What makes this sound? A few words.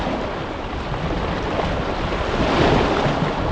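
wind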